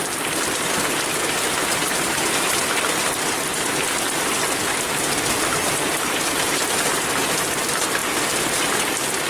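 Heavy rain pouring down steadily, a dense even hiss of drops striking the roofs and ground.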